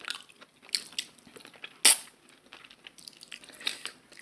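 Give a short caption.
Close-miked chewing and wet mouth sounds of a person eating mutton curry and rice by hand, with irregular smacks and clicks throughout.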